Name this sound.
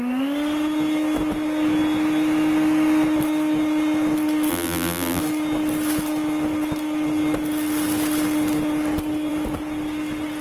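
vacuum cleaner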